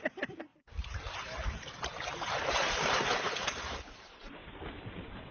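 Water splashing as dogs go off a wooden dock into a lake, with wind rumbling on the microphone.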